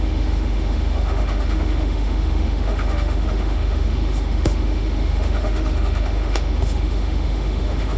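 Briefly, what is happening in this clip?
A coin scratching the latex coating off a lottery scratch-off ticket in short bouts, over a steady low rumble.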